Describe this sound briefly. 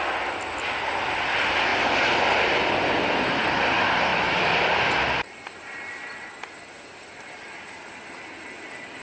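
Lion Air Boeing 737 jet engines on landing approach, growing louder to touchdown on a wet runway.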